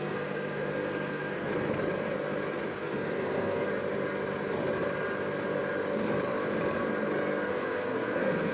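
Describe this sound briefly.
Electric peanut butter colloid mill running steadily under load, grinding peanuts into butter, with a constant motor hum and a thin steady whine over the grinding noise.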